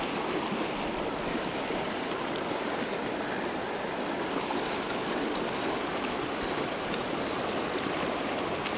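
Fast, shallow mountain creek running over rocks in a whitewater riffle: a steady, even rush of water.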